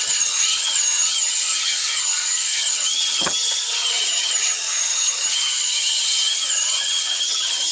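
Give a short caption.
A handheld electric power tool starts up with a rising whine and runs steadily.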